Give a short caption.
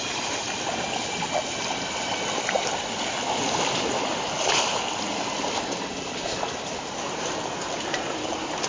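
Black Sea waves washing over a pebble shore in a steady wash.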